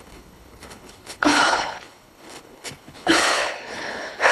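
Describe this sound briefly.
A woman breathing hard.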